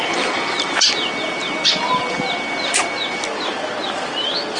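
Small birds chirping over and over in short, quick downward notes, with a thin steady whistle for the first few seconds. Four sharp crinkles come from a paper diaper and tissue being handled.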